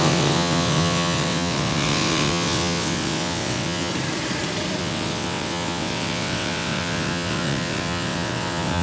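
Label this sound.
engine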